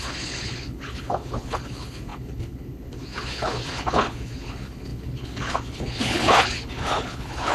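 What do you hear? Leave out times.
Paper pages of a paperback activity book being turned by hand: a series of rustles and flaps.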